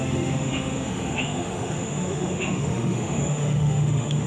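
A steady, high insect trill, typical of crickets, with a low hum beneath it, and a few faint clicks of a man chewing food with his mouth closed.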